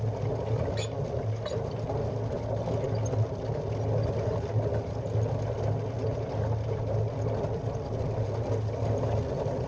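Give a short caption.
Niemeyer RS 640 twin-rotor rake raking hay behind a Deutz Agrotron 120 MK2 tractor: a steady mechanical drone from the turning rotors and tines and the running tractor engine.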